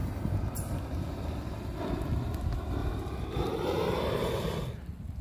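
XM42 handheld flamethrower spraying a stream of burning fuel: a rushing flame over wind rumble on the microphone. It grows louder about one and a half seconds in and cuts off about a second before the end.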